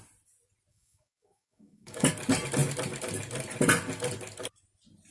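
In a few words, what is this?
sewing machine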